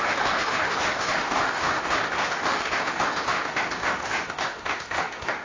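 Audience applauding: dense, loud clapping that thins out and fades near the end.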